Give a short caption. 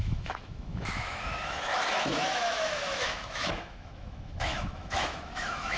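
Arrma Typhon 6S brushless RC buggy driving fast over frozen dirt: the motor whine glides up and down with the throttle over a steady hiss of tires and thrown dirt.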